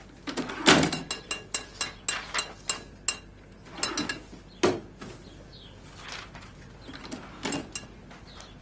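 A loud knock about half a second in, followed by a quick run of sharp clicks, about five a second, for two seconds, then a few separate knocks.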